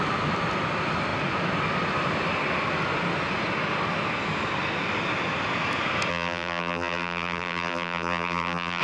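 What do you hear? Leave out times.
Boeing 737 jet engines running at idle as the airliners taxi to the runway.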